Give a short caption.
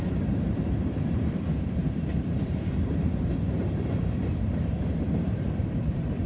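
Loaded hopper cars of a rock (aggregate) freight train rolling past: a steady low rolling noise of steel wheels on the rails that holds throughout.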